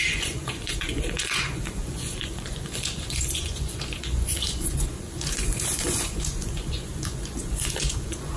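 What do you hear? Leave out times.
Sticky squelching and crackling as slime is squeezed from a plastic piping bag and the bag is pressed into the slime, with irregular clicks and a couple of sharper pops.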